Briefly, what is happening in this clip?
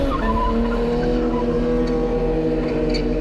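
Drift car sliding sideways with its engine held at steady high revs and the rear tyres squealing.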